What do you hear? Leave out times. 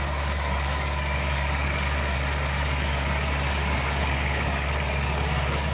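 International 885XL tractor's diesel engine running steadily as it pulls an International 445 small-bale baler through the hay.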